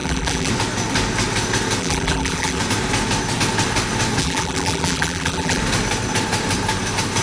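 Single-cylinder Predator minibike engine idling steadily, with an even, rapid firing beat.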